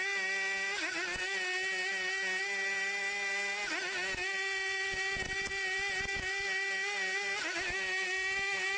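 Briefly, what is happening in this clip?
Two-stroke chainsaw running at full throttle, ripping lengthwise along a log to saw off planks.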